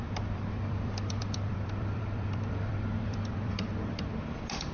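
Typing on a laptop keyboard: irregular, light key clicks, with two louder key presses close together near the end, over a low steady hum.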